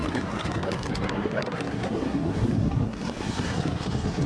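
Hurricane storm wind buffeting the microphone in loud gusts, over heavy surf breaking on the shore.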